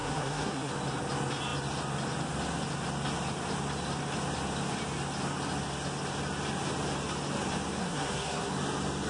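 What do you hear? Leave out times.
Motorboat engine running steadily at towing speed, with the rushing water of its churning wake.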